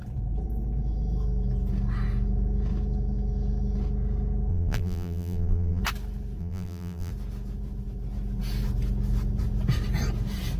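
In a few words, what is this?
human humming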